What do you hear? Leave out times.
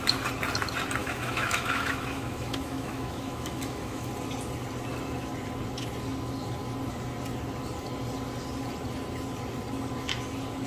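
A steady low hum with faint scattered clicks.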